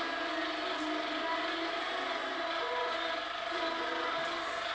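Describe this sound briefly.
Milling machine running steadily, a constant mechanical hum made of several steady pitches.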